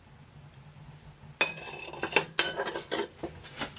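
Glass saucers and plates clinking against each other and the table as they are handled and set down: a sharp clink with a brief ring about one and a half seconds in, another about a second later, then a few lighter knocks.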